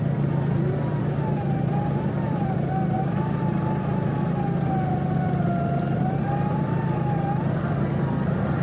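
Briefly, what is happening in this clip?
A WARN 8274 single-motor electric winch whining under heavy load as it slowly drags a truck up a steep bank, over the steady low hum of the truck's engine. The whine wavers a little in pitch as the load shifts.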